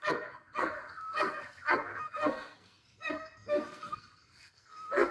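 A dog barking in a quick series of short barks, about two a second, then a few more spaced barks after a short pause.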